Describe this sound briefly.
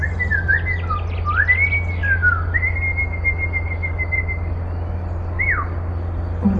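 Bird-like whistled calls: a run of sliding whistles rising and falling.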